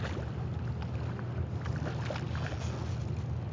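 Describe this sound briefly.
A hooked smallmouth bass thrashing and splashing at the water's surface, heard as irregular splashes and ticks over a steady low rumble.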